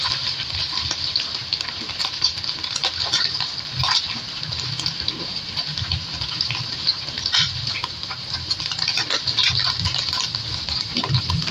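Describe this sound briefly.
Beaten egg sizzling steadily in hot oil in a wok as it is scrambled, with a silicone spatula scraping and tapping against the pan.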